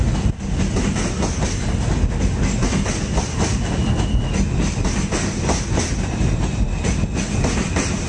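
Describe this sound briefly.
Subway train pulling into an elevated station: steady rumble and fast clatter of wheels over the rail joints, with high wheel squeal in stretches as it takes the curve.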